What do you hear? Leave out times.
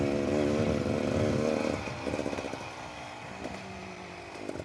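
Beta Xtrainer 300 two-stroke dirt bike engine being ridden hard, its pitch rising and falling again and again with the throttle.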